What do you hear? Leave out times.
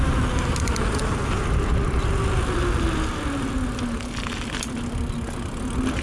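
Mountain bike coasting: the rear freehub gives a buzzing tone that slowly falls in pitch and fades as the bike slows, over heavy wind rumble on the microphone.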